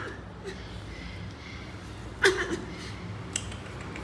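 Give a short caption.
Baby monkeys fussing while being held, with soft scuffling and faint vocal sounds.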